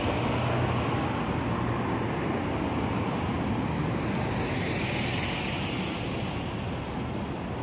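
Steady rushing street noise of traffic and wind, swelling for a moment about five seconds in.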